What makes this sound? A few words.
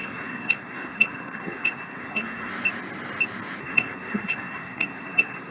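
phone app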